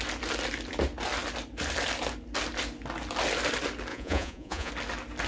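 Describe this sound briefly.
Plastic zip-top freezer bag crinkling and rustling as hands knead the chicken thighs and marinade inside it and squeeze the air out, with a couple of soft thumps.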